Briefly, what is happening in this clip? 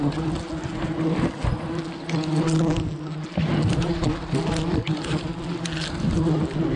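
A swarm of giant honeybees (Apis dorsata) buzzing around their cut-open nest in a dense, steady hum, roused by the honey harvest, with scattered clicks and knocks over it.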